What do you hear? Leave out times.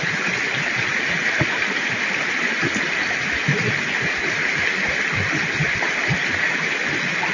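Shallow stream running over stones.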